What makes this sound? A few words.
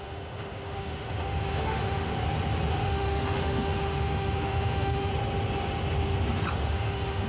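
lathe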